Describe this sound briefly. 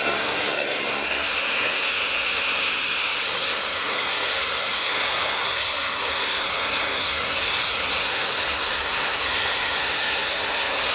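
Fairchild Swearingen Metro II's Garrett TPE331 turboprops running as the aircraft taxis at close range: a steady propeller drone under a loud, high-pitched turbine whine.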